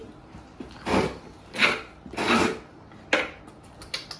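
Three short scraping rubs about half a second apart, then a light knock and a few faint ticks, as a baby macaque clambers across small plastic chairs.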